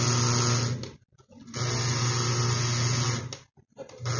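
A powered Lionel O-27 model steam locomotive and its track giving a steady electric buzz. The buzz cuts out twice for about half a second, as the power is switched off and back on.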